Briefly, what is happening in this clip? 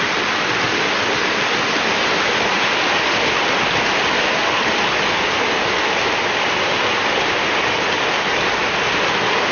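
Hornby OO gauge Class 43 HST model train running on its track: a steady rumble of wheels on rail and the power car's motor.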